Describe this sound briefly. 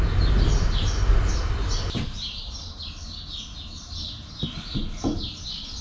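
Small birds chirping rapidly and continuously.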